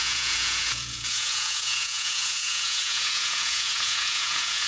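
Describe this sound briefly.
Chicken breast sizzling loudly as it fries in olive oil in a nonstick pan.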